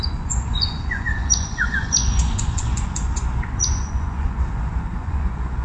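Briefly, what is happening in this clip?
A nightingale singing one phrase: high whistled notes and short slurs.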